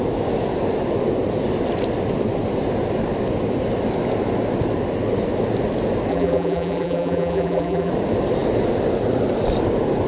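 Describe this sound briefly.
Steady rush of flowing river water, an even noise with no rhythm.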